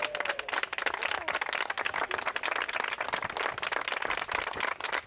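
A small group of people clapping steadily in applause, with a brief voice call near the start.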